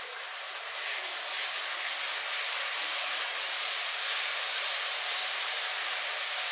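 Hot oil and tomato-spice masala sizzling steadily in a kadai, a little louder about half a second in, after a splash of water was added to keep the masala from burning.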